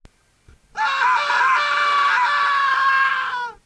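A short click, then a person's high-pitched scream held for nearly three seconds, wavering a little at first and then steady, cut off just before the end.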